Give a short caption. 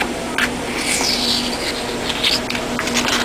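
Soft scattered clicks and rustles of leathery reticulated python eggshells being slit and peeled open by hand.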